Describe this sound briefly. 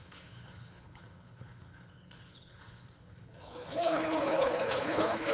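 Table tennis rally.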